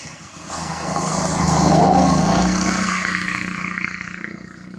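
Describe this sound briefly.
A passing motor vehicle.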